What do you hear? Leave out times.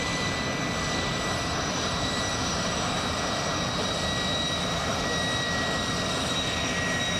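Canadair T-33 jet trainer's Rolls-Royce Nene turbojet running steadily: a continuous rush with a high whine on top that sinks slightly in pitch.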